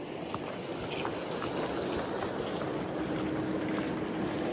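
Plastic ice-fishing sleds dragged over bare lake ice: a steady scraping hiss with small scattered ticks, and a faint steady hum coming in about halfway through.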